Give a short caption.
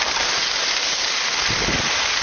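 Steady rushing hiss of skis sliding over packed snow during a downhill run, with wind buffeting the microphone in brief low rumbling gusts now and then.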